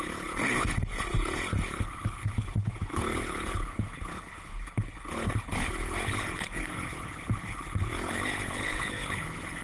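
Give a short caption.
Dirt bike engine running and revving up and down on a rough forest singletrack.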